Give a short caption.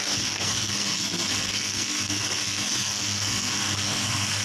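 Chopped garlic sizzling in hot oil in a wok while being stirred with a spatula, with a few light spatula scrapes.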